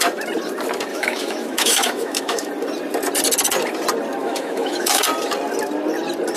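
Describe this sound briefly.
Nail gun firing as wooden wall panels are fastened to a frame.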